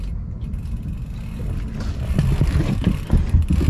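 Irregular mechanical clicks and knocks from a sturgeon rod and its conventional reel being handled during a fish fight. They start about two seconds in, over a steady low rumble.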